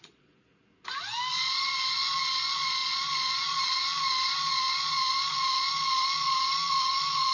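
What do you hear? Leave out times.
AiResearch linear actuator's small 27 V DC motor and gearbox running under power with a steady high whine, driving the rod along.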